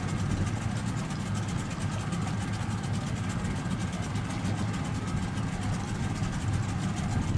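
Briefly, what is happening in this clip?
Boat engine running steadily at an even pitch, a low drone with no change in speed.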